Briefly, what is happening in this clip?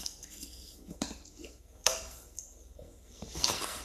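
A few clicks and knocks as a plastic water bottle's cap is opened.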